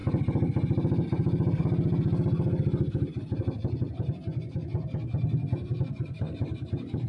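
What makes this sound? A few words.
boat engine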